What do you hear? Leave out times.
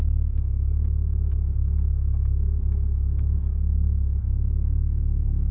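A modified turbocharged car's engine idling steadily.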